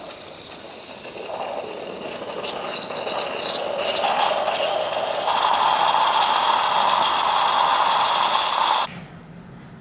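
Coffee machine running and dispensing coffee into a mug of frothed milk, a hiss of flowing liquid over a pump whine that grows louder and steady before stopping abruptly about nine seconds in.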